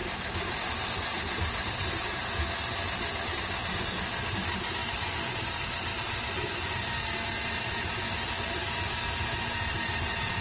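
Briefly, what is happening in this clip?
Handheld electric drum auger running steadily, its motor whining as the spinning cable works through grease in a kitchen sink drain line. The whine steps up slightly in pitch a couple of times.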